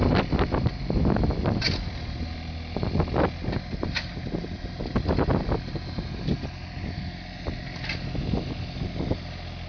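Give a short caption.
Engine of a compact telescopic loader running steadily as it carries a heavy log on its forks.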